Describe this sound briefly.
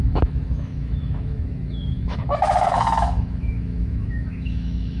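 Sandhill cranes calling.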